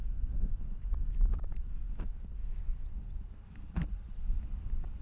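Wind buffeting the microphone, with a steady high-pitched insect drone behind it and a few scattered clicks, the sharpest about four seconds in.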